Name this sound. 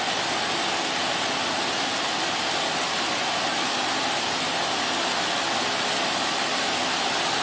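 firework fountain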